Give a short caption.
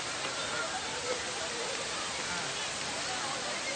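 Steady rush of the Rain Vortex, a large indoor waterfall pouring down from a glass dome, with a crowd chattering around it.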